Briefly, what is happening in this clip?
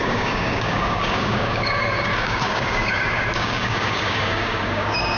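Badminton play: sharp racket-on-shuttlecock hits.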